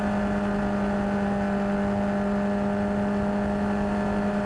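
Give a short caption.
Suzuki GSX-R750's inline-four engine running at a steady cruising pace, its pitch holding nearly constant, under a constant rush of wind and road noise.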